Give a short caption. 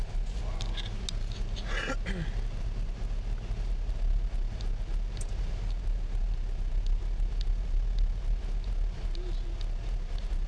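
Steady low rumble of a Dodge car driving on snow-covered roads, heard from inside the cabin: engine and tyre noise.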